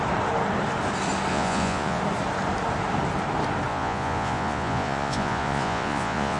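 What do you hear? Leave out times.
Steady highway traffic noise: an even rush of passing cars and trucks.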